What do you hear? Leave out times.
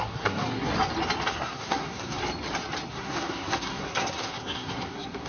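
Hydraulic breaker on a tracked excavator hammering its chisel into a concrete road slab: a continuous run of sharp blows and cracking concrete over the steady running of the excavator's diesel engine.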